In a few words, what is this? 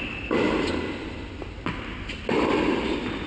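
tennis ball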